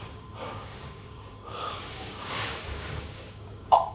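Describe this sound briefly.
A man breathing heavily through his nose, faint and uneven.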